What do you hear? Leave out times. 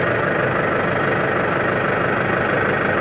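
Case tractor's diesel engine idling steadily.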